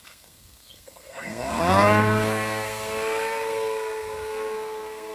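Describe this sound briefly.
Electric motor of a foam-board Versa Wing flying wing, turning a 10x4.5 propeller, spooling up to full throttle at hand launch.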